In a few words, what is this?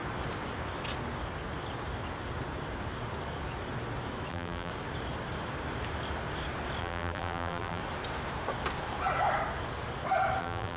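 beehive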